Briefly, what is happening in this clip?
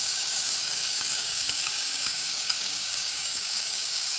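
Onion paste sizzling in hot oil with whole spices in a nonstick frying pan.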